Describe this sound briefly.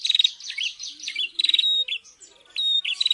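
Female prenjak, a small caged songbird, calling hard.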